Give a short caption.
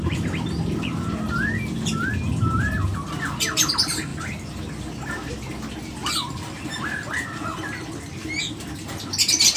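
Caged white-rumped shama singing: a run of short, varied chirps and whistles, broken by a few short harsh sounds.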